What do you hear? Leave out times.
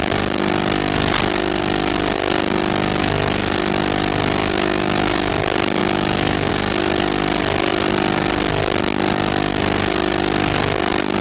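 A steady, unchanging mechanical drone with a constant hiss, like an engine running.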